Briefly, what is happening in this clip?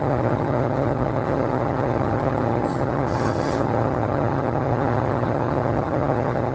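Diesel locomotive engine idling steadily close by, a constant low hum.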